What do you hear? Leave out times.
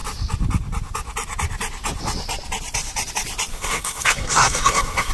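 Yellow Labrador retriever panting steadily in quick breaths.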